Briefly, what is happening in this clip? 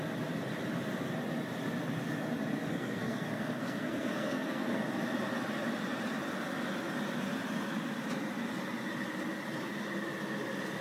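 Propane jet burners under a crawfish cooker.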